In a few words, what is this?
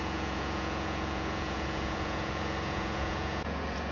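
boom lift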